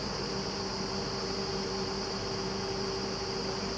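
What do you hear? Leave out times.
Truck-mounted borewell drilling rig and its air compressor running with a steady mechanical drone and a constant hum.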